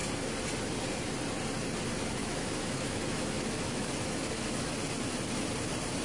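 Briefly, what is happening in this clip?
Steady, even rushing noise of industrial machinery running.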